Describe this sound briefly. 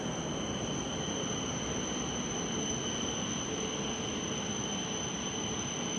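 Cabin noise inside an E5 series Shinkansen car as the train slows to a stop at the platform.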